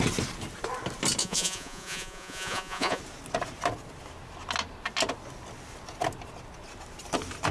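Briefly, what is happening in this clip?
Irregular clicks, clinks and knocks of hand tools and small metal fittings being worked at a KamAZ 4310 truck's dashboard.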